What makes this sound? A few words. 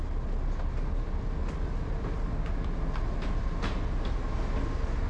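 ferry engine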